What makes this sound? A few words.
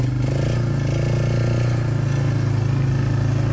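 ATV engine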